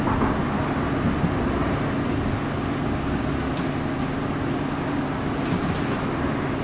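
A steady, even machine hum with a low drone, unchanged throughout, and a few faint ticks about three and a half and five and a half seconds in.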